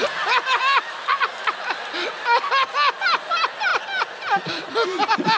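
Men laughing together in rapid, overlapping bursts of chuckles and giggles.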